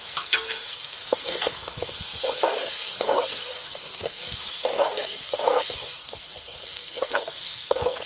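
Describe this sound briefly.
Snails in their shells and potato pieces sizzling in masala in a steel wok, stirred with a metal spoon that scrapes and knocks against the pan.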